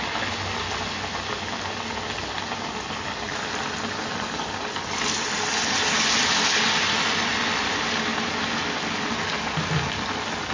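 Banana fritter in maida-and-rice-flour batter deep-frying in hot oil, a steady bubbling sizzle. The sizzle swells louder about four and a half seconds in, then slowly eases.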